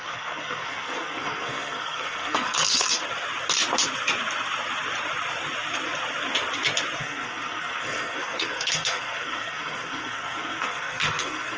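Plastic bottles and caps handled on a table: scattered clicks and knocks as caps are set on bottle necks and bottles are put down. The loudest cluster comes about two and a half to three and a half seconds in, over a steady hiss.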